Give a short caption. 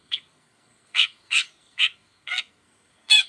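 Long-tailed shrike (cendet) singing hard.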